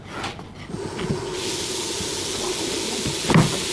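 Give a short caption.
Pine frame strips and boards handled and knocked together on a wooden workbench: a run of sharp wooden clacks and taps.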